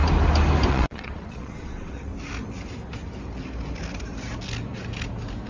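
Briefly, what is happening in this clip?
Desktop printer running through a print job.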